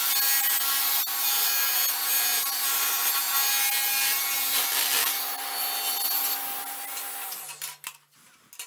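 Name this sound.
table saw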